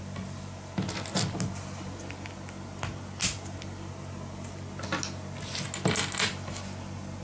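Small plastic Lego pieces clicking together as they are handled and pressed between the fingers: scattered light clicks, with one sharp snap about three seconds in and a quick run of clicks a little after.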